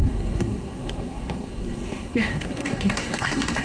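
The last low notes of an acoustic folk band's final chord ring out and stop a moment in. Near silence follows, with scattered faint clicks and small handling noises that come more often in the second half.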